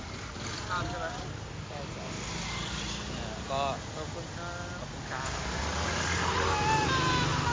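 Street traffic: a steady low rumble of passing vehicles, growing louder in the second half as traffic comes closer.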